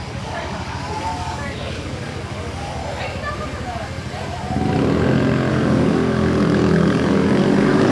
Soundscapes > Urban
Camp John Hay - General Ambience 4
This audio recording is included in the Camp John Hay Sounds Collection for the General Ambience Series pack. This recording, which immerses listeners in an authentic and richly textured soundscape, was done at Camp John Hay, a historic, pine-forested former U.S. Military Base in Baguio, Philippines, which has now been converted into a popular mixed-use tourist destination. The recording was made with a cellphone and it caught all the elements of nature and humans present at the site, such as the gentle rustling of pine needles swaying with the wind, birds calling from afar, visitors walking on gravel pathways, conversations being discreetly carried out, leaves flapping from time to time, and the quiet atmosphere of a high-up forested environment. These recordings create a very lifelike atmosphere that is very wide in usage from teaching to artistic work, and even in the background to just relaxing.
audio, background, cinematic, game, natural, outdoor, quiet, recording, sound, tourist, trees